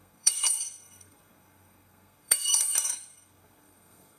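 Plasma-cut quarter-inch steel bracket tapped against a hard surface to knock off the dross from the cut, giving ringing metallic clinks. Two short clusters of a few quick hits, about a second in and again near three seconds in.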